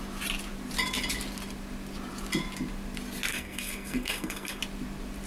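Light, scattered clicks and clinks of a bicycle wheel being handled, its metal rim and spokes knocking and shifting, with some rustle of plastic rim tape.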